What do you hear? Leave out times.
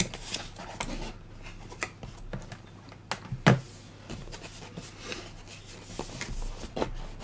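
Hands handling and opening a webcam's cardboard retail box: the outer sleeve is slid off and the box is turned over, with scattered taps, knocks and scraping.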